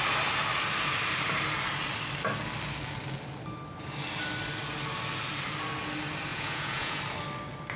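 Thin rice-flour crepe batter sizzling in a hot, lightly oiled frying pan as the pan is tilted to spread it. The sizzle dips briefly about halfway and fades near the end.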